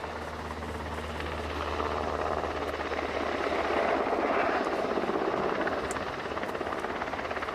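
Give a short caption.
JASDF UH-60J rescue helicopter flying past, its main rotor and twin turboshaft engines running steadily.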